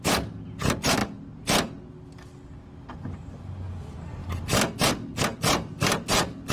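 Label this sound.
impact wrench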